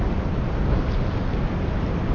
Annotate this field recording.
La mer et quelques oiseaux. ambience vide. Sea and somes birds.Quiet soundscape. April 2019.